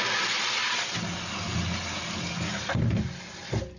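Kitchen tap water pouring onto piñon nuts in a plastic colander in a stainless steel sink, with a thump about three seconds in. The water shuts off near the end.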